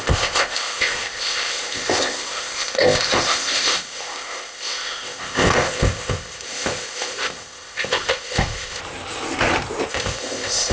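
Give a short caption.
Knocks, scrapes and rubbing as a Dreamline Slimline shower base is lowered onto a mortar bed and pressed into place.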